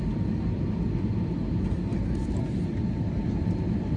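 Steady low rumble of an Airbus A320's engines and rushing air, heard inside the cabin during the descent to land.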